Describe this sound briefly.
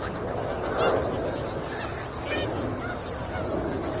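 A large flock of snow geese calling without pause, many short honks overlapping into a continuous clamour.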